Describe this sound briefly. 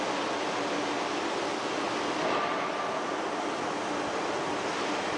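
Loud, steady roar of forging-factory machinery.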